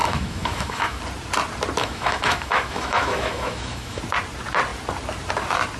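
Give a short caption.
Cardboard packaging crackling and scraping under a cat's claws and body as she paws at it and rolls on it: many short, irregular snaps and scratches.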